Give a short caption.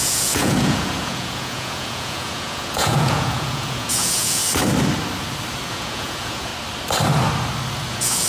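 Pneumatic heads of a semi-automatic bag-on-valve aerosol filling machine cycling. Each cycle is a sharp air-cylinder stroke.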